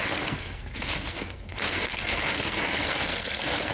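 Plastic bags and packaging crinkling and rustling as a gloved hand rummages through them. It gets louder about two seconds in.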